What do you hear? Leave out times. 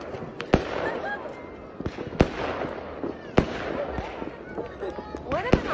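Many aerial fireworks going off at once.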